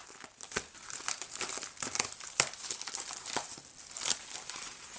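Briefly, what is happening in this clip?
Shiny metallic plastic mailer being torn open and handled, crinkling and crackling in irregular bursts.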